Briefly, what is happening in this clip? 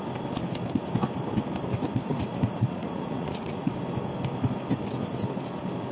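Scattered light taps, knocks and scrapes of a wooden rolling pin and gloved hands working floured dough on a glass counter, over a steady background hum.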